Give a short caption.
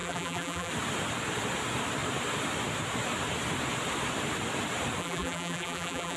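Steady, loud, even noise of textile mill machinery running, with no distinct rhythm or individual clicks standing out.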